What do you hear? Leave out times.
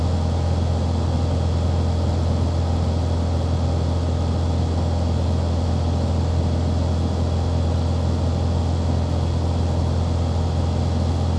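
Light aircraft's engine and propeller droning steadily in cruise-descent, with a strong low hum and no change in pitch or level.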